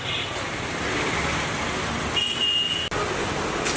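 Roadside traffic noise, a steady low rumble of passing vehicles, with a short high horn toot about two and a half seconds in.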